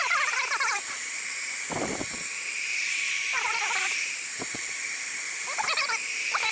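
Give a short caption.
A small handheld craft heat gun (a Stampin' Up embossing heat tool) running steadily with a fan hiss and a high whine, shrinking heat-shrink tubing over a well pump wire splice. Short chirps, like small birds, come and go over it.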